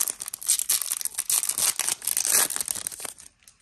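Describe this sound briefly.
Foil Yu-Gi-Oh booster pack wrapper being torn open and crinkled.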